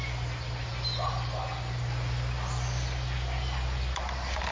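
A steady low hum with a few faint, short bird calls over it, and a quick cluster of sharp clicks near the end.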